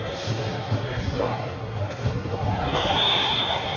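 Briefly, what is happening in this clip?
A volleyball thudding on a hardwood sports-hall floor several times, with sneakers squeaking on the court and players' voices echoing in the large hall.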